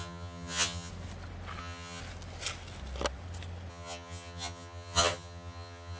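Large freshwater mussel shells clicking and knocking against each other and the gravelly ground as they are handled and gathered into a wicker basket: a handful of sharp clicks, the loudest about five seconds in.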